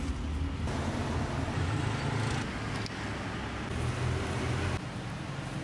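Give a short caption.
Meat cleaver chopping roast duck and crispy pork on a chopping block.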